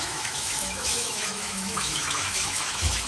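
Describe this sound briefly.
Handheld shower spraying water over a Labrador sitting in a bathtub.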